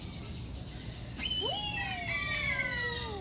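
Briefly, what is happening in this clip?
Wattled curassows calling with long whistles.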